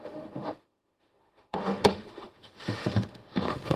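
Handling noise: rubbing and knocking against something wooden. It comes in two stretches with a short pause between them, and a sharp knock about two seconds in.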